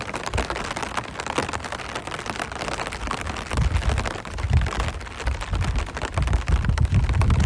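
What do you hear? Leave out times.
Rain falling steadily on an umbrella: a dense spray of many small drop taps. A few low rumbles come and go.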